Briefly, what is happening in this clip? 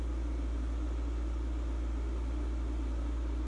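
Caterpillar tracked excavator's diesel engine running steadily while it works, with a few short sharp knocks from the rock work.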